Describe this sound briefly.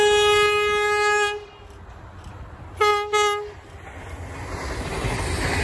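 V/Line VLocity diesel multiple unit sounding its horn.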